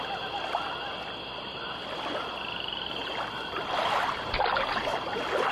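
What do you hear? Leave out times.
Night chorus of frogs croaking over a steady high-pitched drone.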